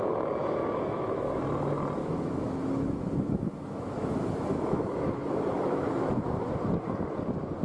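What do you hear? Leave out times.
McDonnell Douglas MD520N NOTAR helicopter flying while towing a pulling line.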